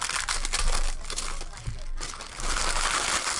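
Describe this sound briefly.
Foil wrappers of Panini Prizm baseball card packs crinkling and tearing as they are ripped open by hand, in irregular bursts of crackle.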